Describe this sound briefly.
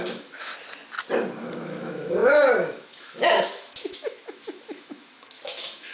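Husky puppy play-barking in about six short, separate bursts.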